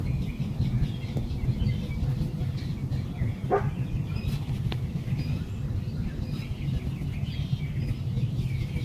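Birds chirping faintly over a steady low hum, with one short dog bark about three and a half seconds in.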